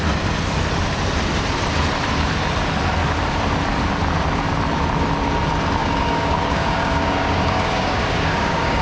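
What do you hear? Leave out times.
Steady machine noise: a constant rush with several whining tones that drift slowly up and down in pitch.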